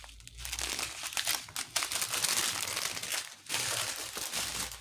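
Small plastic bags of diamond-painting drills crinkling and rustling as they are handled and sorted through, with a brief lull past the middle.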